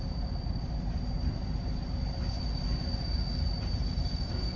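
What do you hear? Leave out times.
Steam-hauled passenger train rolling slowly on curved track.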